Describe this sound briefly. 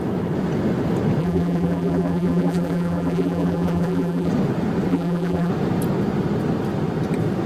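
Steady road and engine noise inside a moving car's cabin, an even rumble with no change in pace.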